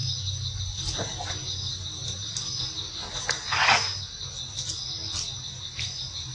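Steady high-pitched chorus of insects, with a few faint clicks and a brief falling call about three and a half seconds in.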